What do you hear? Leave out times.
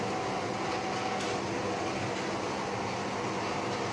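Factory machinery running steadily: a constant mechanical din with a low hum and a few faint knocks.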